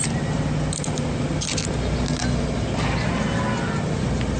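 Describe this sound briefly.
Scattered metallic clicks and clinks from angle-grinder parts and a small ring spanner being handled, as the nut on the armature shaft end is loosened to free the pinion gear.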